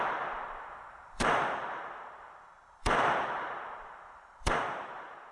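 Glock 17 9 mm pistol firing three shots, about a second and a half apart, each sharp crack trailing off in a room echo.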